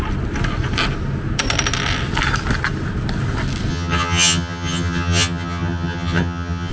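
Small metallic clicks and clinks from handling a USB soldering iron and its replacement tip, with a quick rattling run of clicks about one and a half seconds in, over a steady low rumble.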